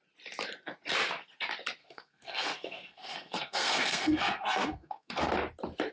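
Cardboard watch packaging being handled: a white card sleeve slid off a kraft cardboard box, in a run of irregular scraping and rustling strokes.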